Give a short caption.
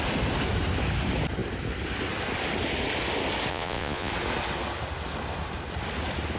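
Small waves breaking and washing up on a sandy shore, with wind buffeting the microphone in slow swells.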